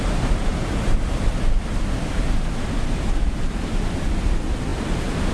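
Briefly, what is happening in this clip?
Heavy surf of a rough sea, waves breaking and washing in one after another in a continuous loud rush that swells as each one crashes. Wind rumbles on the microphone underneath.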